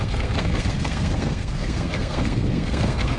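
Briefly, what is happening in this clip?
Mountain bike rolling fast down a dirt trail: steady low wind buffeting on the microphone, with tyre rumble and the rattle of the bike over bumps.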